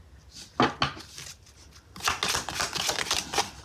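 Tarot cards being handled: a single sharp click about a second in, then a quick run of card snaps and flicks as a card is drawn off the deck and laid down on the spread.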